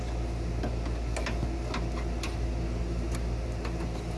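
Scattered light metallic clicks and taps as a hand works a stuck, rusted cooler line fitting at the bottom of a radiator, over a steady low hum.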